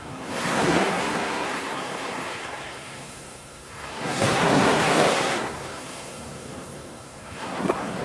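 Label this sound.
ocean waves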